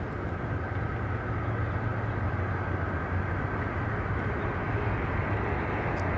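Steady low rumble growing slowly louder as a light rail train of Siemens U2A cars approaches the crossing.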